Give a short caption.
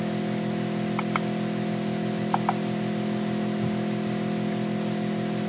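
Computer mouse clicks: several quick pairs of clicks and a couple of single ones, over a steady low electrical hum.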